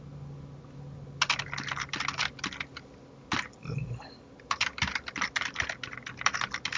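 Typing on a computer keyboard in quick bursts of key clicks, starting about a second in and pausing briefly near the middle.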